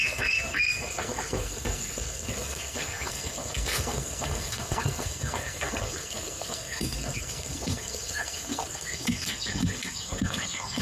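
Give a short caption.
A hoe chopping and scraping into dry earth, with dull strikes at irregular intervals.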